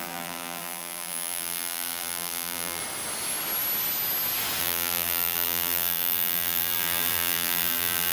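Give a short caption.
PST 600R model jet turbine running on the ground with a steady high whine.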